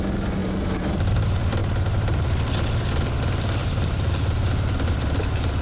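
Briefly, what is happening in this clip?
ATV engine running as the machine is ridden along a dirt trail.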